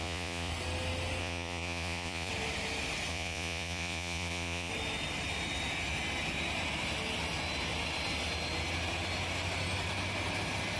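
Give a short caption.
Steady whine and rush of airliner jet noise at close range.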